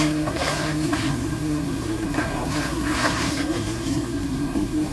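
Silicone spatula scraping and sliding under pancakes in a nonstick frying pan, a few soft scrapes, over a faint steady hum.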